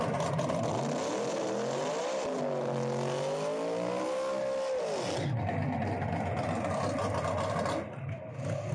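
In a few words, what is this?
drag car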